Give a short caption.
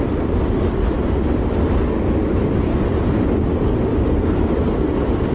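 Metro train running between stations, heard from inside the passenger car: a steady loud rumble of wheels and running gear in the tunnel, with faint high squeals now and then.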